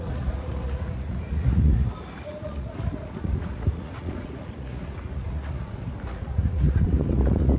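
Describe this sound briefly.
Footsteps walking on a gravel path, with people talking faintly in the background.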